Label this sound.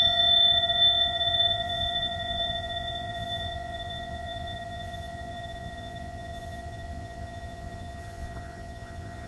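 chime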